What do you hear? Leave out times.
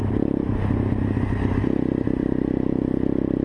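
WPB CRF70-style 125cc single-cylinder four-stroke pit bike engine pulling hard under a rider, its revs climbing and dropping back several times as it shifts through the gears.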